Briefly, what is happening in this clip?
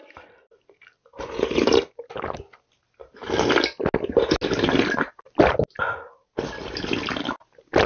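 Close-miked eating sounds: a plastic spoon clicking and scraping in a nearly empty pot, broth being slurped in short, irregular sips with swallowing between.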